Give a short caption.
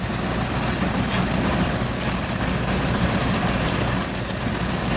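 John Deere 4400 combine running under load while cutting soybeans. Its engine and threshing machinery make a steady mechanical drone with a low hum.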